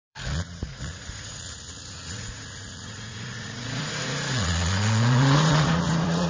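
Buggy's VW 2.5 L TDI five-cylinder turbodiesel running under load, dropping in pitch about four seconds in and then revving back up, loudest over the last two seconds.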